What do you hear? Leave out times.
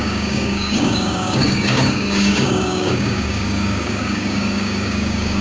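Double-die paper plate making machine running with a steady motor hum.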